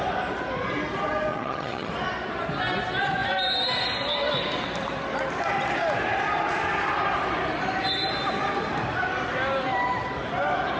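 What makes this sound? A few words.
buzzer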